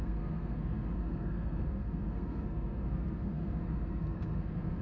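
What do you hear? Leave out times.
Steady cabin drone inside an Airbus A319 during pushback: a deep, even rumble with a thin steady whine over it.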